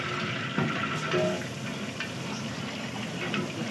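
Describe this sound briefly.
Large aluminium pot of biryani rice boiling hard.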